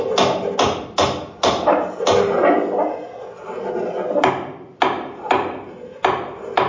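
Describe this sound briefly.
Improvised percussion on small tabletop objects.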